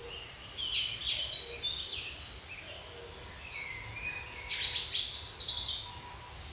Brajni, Kastav, Blackbirds-forest - Brajani, Kastav, Blackbirds-forest
Blackbirds, cuckoo, other birds
rec setup: X/Y Sennheiser mics via Marantz professional solid state recorder PMD660 @ 48000KHz, 16Bit